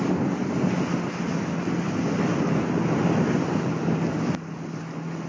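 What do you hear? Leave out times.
Inflatable motorboat's engine running steadily at speed, with wind buffeting the microphone and water rushing past the hull.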